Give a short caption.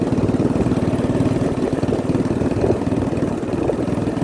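Motorcycle engine running steadily while riding along a dirt track, with low wind rumble.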